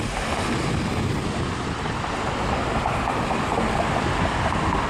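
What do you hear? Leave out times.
Road traffic passing through an intersection: steady noise of car engines and tyres.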